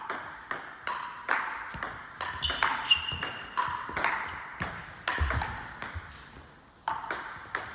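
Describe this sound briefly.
Table tennis rally.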